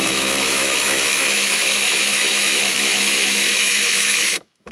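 Cordless electric ratchet (Milwaukee M12 Fuel 3/8-inch) running steadily as it backs out a bolt holding the plastic fender well liner. The motor stops suddenly about four and a half seconds in.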